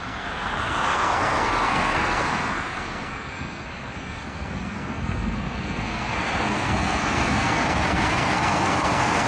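Road traffic on a wet street: a rushing noise of tyres and engines that swells about a second in, eases off, then builds again to its loudest near the end as a semi-truck drives past.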